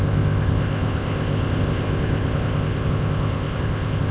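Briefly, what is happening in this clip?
Steady drone of a Cessna 180's Continental O-470 six-cylinder engine and propeller in flight, an even low hum with air noise over it.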